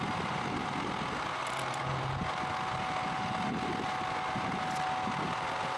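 Heavy truck engine running steadily, with a steady high whine over it and a few light knocks and ticks.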